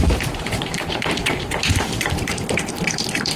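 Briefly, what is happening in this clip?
A domestic cat eating shredded chicken breast mixed with water from a plate: irregular wet chewing and lapping clicks.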